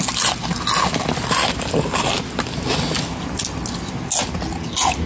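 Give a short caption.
Tortilla chips being bitten and chewed close to the microphone: irregular loud crunches with quieter chewing between them.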